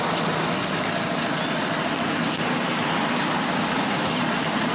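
Steady outdoor background noise, even and without any distinct event, broken only by a faint click or two.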